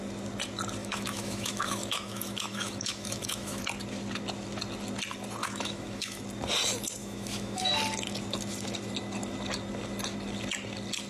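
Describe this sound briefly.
Close-up biting and chewing of a sauce-coated octopus leg, with many short clicks and smacks of the mouth.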